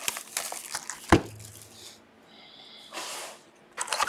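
Plastic shrink-wrap crinkling and tearing as it is ripped off a Topps Stadium Club baseball card box. There is a single knock about one and a half seconds in, a short rustle near the three-second mark, and more crinkling near the end.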